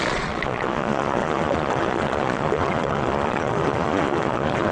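Steady rush of the Kenai River's flowing water, with a few faint ticks about half a second in.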